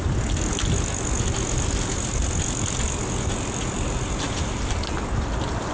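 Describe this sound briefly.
An electric bicycle being ridden along a damp path, with a steady low rumble from the tyres and wind, and scattered light clicks and rattles from the bike.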